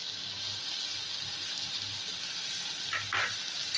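Potato cubes and onions frying in oil in a wok, a faint steady sizzle. About three seconds in, a spatula briefly scrapes the pan a couple of times.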